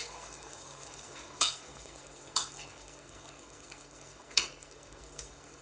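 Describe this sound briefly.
A spoon clinking and scraping in a stainless steel pot of fish stew as portions are spooned out.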